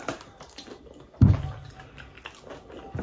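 Close-up chewing and eating sounds, faint and wet with small crunches, and one loud thump a little before halfway.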